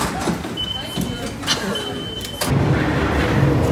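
Métro ticket gates clicking and giving two steady high beeps as people pass through. About two-thirds in, a sudden low rumble as a Paris Métro train runs along the platform.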